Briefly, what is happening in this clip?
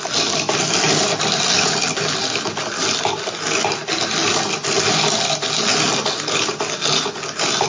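Hand-cranked drum carder running: the wire-toothed drums turn and comb cotton fed in by hand, making a steady, dense rustling whir.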